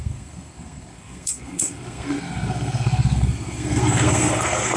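Two sharp clicks of a screwdriver on the metal cylinder head, then a motor vehicle's engine running nearby, a low even pulsing that grows louder over a couple of seconds.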